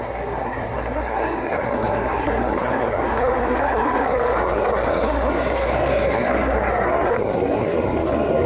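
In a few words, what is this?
vehicle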